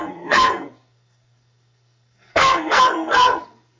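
Spaniel barking at an unfamiliar toy it is wary of: two barks at the start, then three quick barks about two and a half seconds in.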